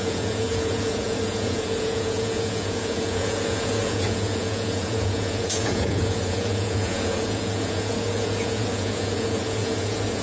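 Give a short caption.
Automatic CNC lathe running.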